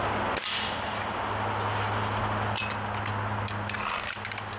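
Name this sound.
air rifle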